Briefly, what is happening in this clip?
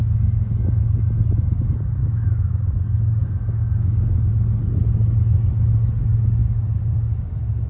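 CSX freight train's diesel locomotives approaching and coming alongside, their engines' steady low drone growing gradually louder.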